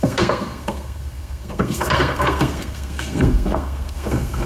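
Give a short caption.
Hand tools and a steel bolt knocking and clicking against the rear suspension as the rear toe-adjust bolt is worked out of the trailing arm, with irregular knocks.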